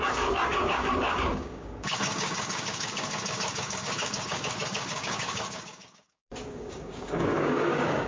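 A saw blade cutting through a mild steel bar, a fast rhythmic rasp. About two seconds in it turns to a denser, even buzz with a high whine, breaks off just after six seconds, and a softer rasping returns near the end.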